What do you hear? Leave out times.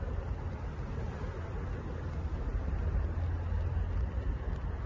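Steady low rumbling background noise with a hiss and no distinct voices or calls.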